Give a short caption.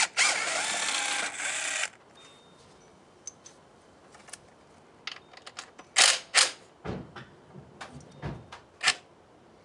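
Cordless drill-driver running in short spurts at bolts on a motorcycle engine.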